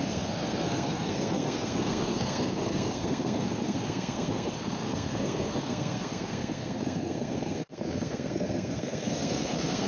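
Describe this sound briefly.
Surf breaking and washing up a sandy beach: a steady noise of waves with no words, cutting out for an instant late on.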